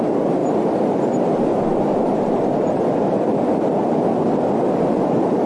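Steady wind ambience: a low, even rushing with no gusts or distinct events.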